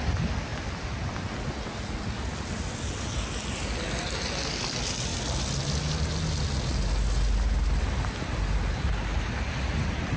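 Steady rain hissing on a city street, with a low rumble swelling to a peak about seven seconds in and fading again, as of a vehicle passing on the wet road.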